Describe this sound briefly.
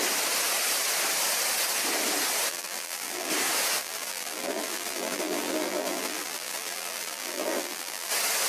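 High-pressure water jet from a pressure-washer lance hissing steadily as it blasts dirt off tiles.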